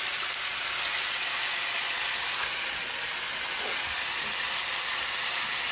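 Steady sizzling hiss of potatoes frying in oil in a pot, with a low hum underneath and a few faint soft taps.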